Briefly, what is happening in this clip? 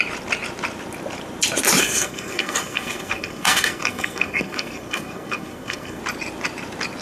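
A person chewing food close to the microphone.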